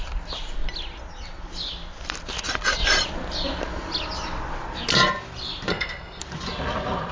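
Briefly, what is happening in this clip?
Heavy cleaver chopping raw quail on a thick wooden chopping block: several sharp, separate blows at uneven intervals. Small birds chirp faintly in the background.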